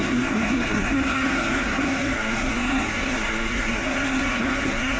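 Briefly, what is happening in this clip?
Anet A8 3D printer printing. Its stepper motors buzz in a fast, changing pattern as the hotend moves, and a higher whine comes and goes with the moves, over the steady hum of the cooling fans.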